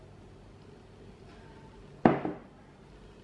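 One sharp clink of kitchen glassware about two seconds in, with a short ring: the emptied glass measuring cup being set down. Otherwise quiet room tone.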